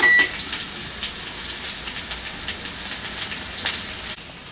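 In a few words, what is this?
frying chicken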